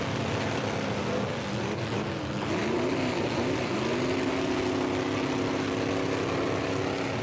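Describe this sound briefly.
Several full-size demolition derby cars' engines revving and running at once, their pitches rising and falling over one another, with now and then the bang of cars colliding.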